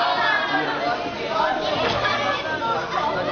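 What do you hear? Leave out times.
Overlapping chatter of several voices talking at once, with no single voice standing out.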